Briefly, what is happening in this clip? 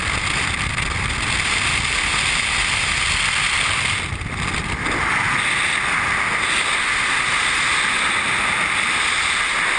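Freefall air rushing over a GoPro's microphone during a tandem skydive: a loud, steady wind noise.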